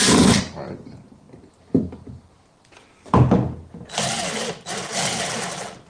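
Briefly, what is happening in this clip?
Cordless drill/driver running in short bursts as it backs out and drives screws.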